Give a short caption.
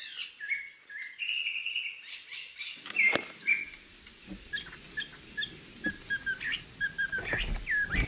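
Birds chirping and twittering in quick, high, repeated notes.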